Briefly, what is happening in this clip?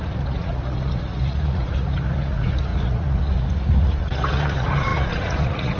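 Plastic wrapping crinkling and rustling in the hands.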